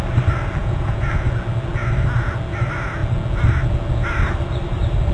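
A bird gives six short calls in quick succession, about two thirds of a second apart, then stops about four and a half seconds in. A steady low rumble runs underneath.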